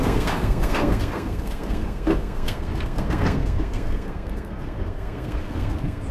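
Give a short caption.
Wind of an F3 tornado rumbling low and steady against a building, with many sharp knocks, bangs and rattles of debris striking it.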